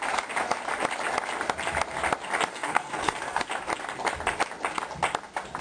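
Audience applause: many hands clapping in a dense, irregular patter.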